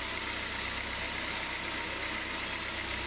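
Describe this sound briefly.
Large log band sawmill running steadily: a constant machine drone with a steady high whine from the motor and the running band blade.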